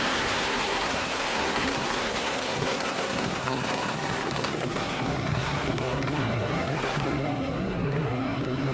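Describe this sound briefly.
Military fighter jet in a demonstration pass, its engine giving a loud, continuous jet roar.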